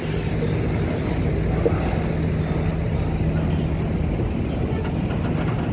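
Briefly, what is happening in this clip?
Large diesel tour coaches running slowly as they turn and pull past close by, their engines a steady low rumble, with several short air-brake hisses at intervals.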